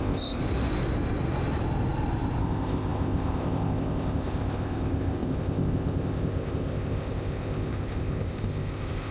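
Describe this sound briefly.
Royal Enfield Meteor 350's single-cylinder engine and exhaust running at a steady cruise, the note rising and falling a little with the throttle.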